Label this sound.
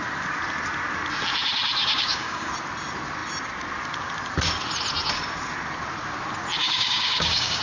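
horse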